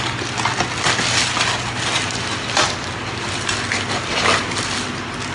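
Rustling and light clicks of packaging and small plastic items being handled, with three sharper clicks, over a fan's steady low hum.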